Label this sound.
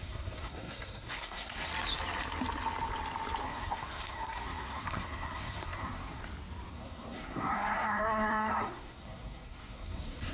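cow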